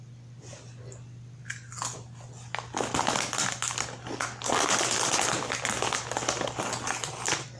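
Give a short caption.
Close-up chewing of crunchy Cheetos.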